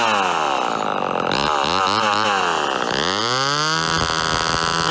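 Vintage Homelite Super XL two-stroke chainsaw revving with no load: the engine speed rises and falls several times, and the last rev is held high for about two seconds near the end before dropping back.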